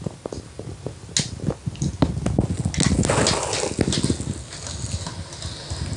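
HO scale model intermodal train rolling past, its wheels clicking and clacking over the track joints in an uneven patter that grows busier and louder from about one and a half seconds in.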